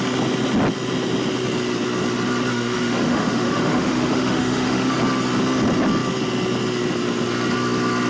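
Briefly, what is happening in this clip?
Dirt bike engine running steadily under way, its note dipping briefly a couple of times.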